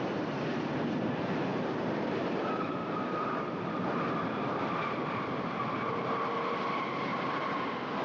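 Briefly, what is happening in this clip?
Airbus A380-861's four Engine Alliance GP7200 turbofans as the airliner lands and rolls out on the runway: a loud, steady jet roar.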